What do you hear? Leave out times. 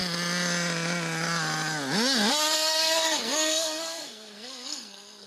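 Nitro engine of a 1/8-scale XTM two-speed RC buggy, revving up and falling off again and again as it is driven in bursts.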